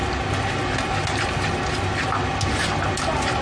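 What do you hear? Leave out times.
Plastic ladle stirring thick melted cheese for cheese fondue in a nonstick pan, with soft squishing and scattered light clicks of the ladle against the pan, over a steady low hum.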